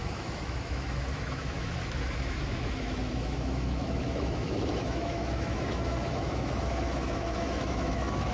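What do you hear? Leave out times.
Diesel tractors and a lorry driving slowly past, engines running.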